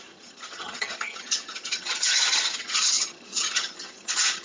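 Thin sheet-metal RF shield from a Commodore 64C rattling and scraping as it is handled and laid on a workbench: a string of tinny clatters, the sharpest clank near the end.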